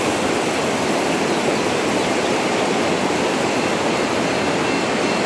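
Floodwater rushing fast across a flooded road, a steady, unbroken rush.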